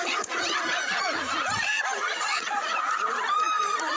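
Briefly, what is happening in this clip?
A crowd laughing and shouting over one another, many voices at once.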